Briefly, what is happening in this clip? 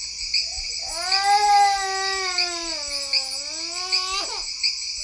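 A young child crying.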